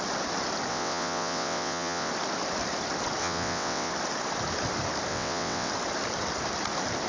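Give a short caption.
Steady rushing of a mountain stream, with a few faint ticks.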